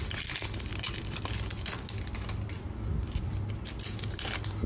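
Plastic trading-card pack wrapper crinkling and rustling in a series of quick crackles as it is torn open and the cards are pulled out.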